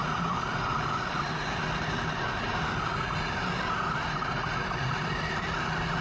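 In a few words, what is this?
gas torch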